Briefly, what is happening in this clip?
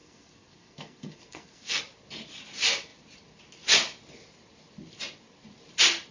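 Flat trowel scraping over waterproofing membrane pressed into mortar in a wall corner.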